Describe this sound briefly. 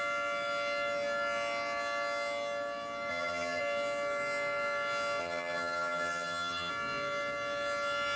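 Federal Signal 3T22 three-tone outdoor warning siren sounding a steady alert chord during a test.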